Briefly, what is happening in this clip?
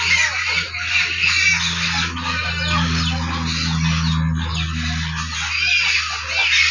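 Pigs squealing and screaming almost without pause, the noise hungry pigs make when waiting to be fed.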